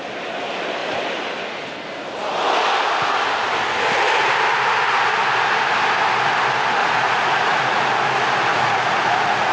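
Football stadium crowd noise that breaks, about two and a half seconds in, into loud, steady cheering: the home fans celebrating a goal.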